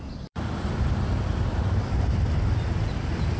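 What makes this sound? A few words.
traffic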